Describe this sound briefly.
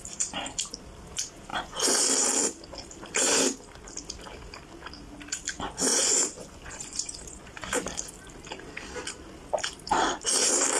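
A person slurping spicy instant noodles in thick sauce.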